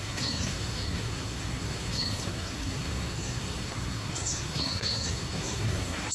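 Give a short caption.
Small woodland songbirds calling with short, high chirps scattered throughout, over a low steady rumble.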